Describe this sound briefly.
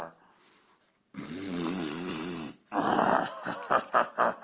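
A man's wordless vocal sounds in three loud stretches.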